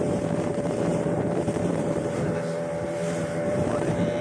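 Small fishing boat's engine running steadily at cruising speed, a constant drone over the hiss of wind and water rushing past the hull.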